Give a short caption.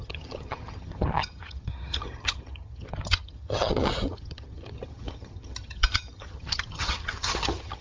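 Eating sounds.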